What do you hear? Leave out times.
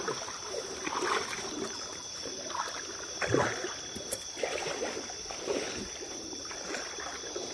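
River water sloshing and splashing in irregular small bursts as someone wades through it, over a steady high-pitched drone.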